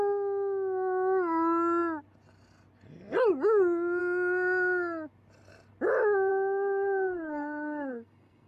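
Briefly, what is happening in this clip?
A girl imitating a wolf howl through cupped hands: three howls, each rising quickly, held on one pitch.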